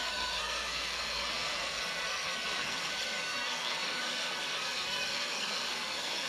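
Small handheld hair dryer running steadily: an even rush of air with a thin, steady high whine.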